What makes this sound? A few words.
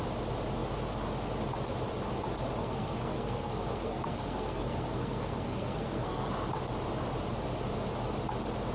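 computer mouse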